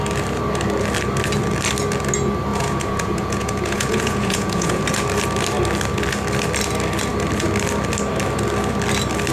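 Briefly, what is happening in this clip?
A plastic 3x3 Rubik's cube being turned rapidly by hand.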